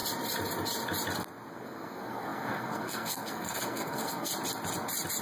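Hobby servo motors of two small robotic arms whining in short, irregular spurts as the arms jitter. A faint steady hum cuts off suddenly about a second in.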